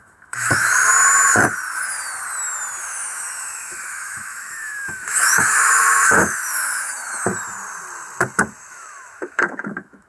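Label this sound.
electric drill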